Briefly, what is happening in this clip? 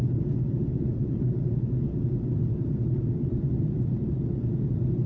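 Steady low rumble of engine and airflow noise heard inside the passenger cabin of an Airbus A330-300 airliner with Rolls-Royce Trent 700 engines, unchanging throughout.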